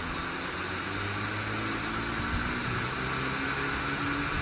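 Steady hiss with a low hum from a standing steam locomotive, growing slightly louder.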